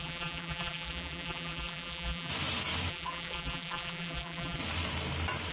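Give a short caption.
Bean sprouts and chopped vegetables sizzling in oil in a nonstick wok while being stirred and tossed with a spatula. Light clicks of the spatula against the pan come now and then over the steady sizzle.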